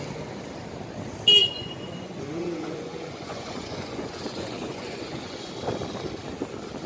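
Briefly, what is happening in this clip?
Street traffic: a motorcycle engine passes close by.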